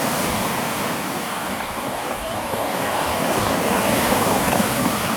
南田村, Daren Township - Sound of the waves
Sound of the waves, In the circular stone shore, The weather is very hot
Zoom H2n MS +XY
Taitung County, Taiwan, 5 September 2014, 15:30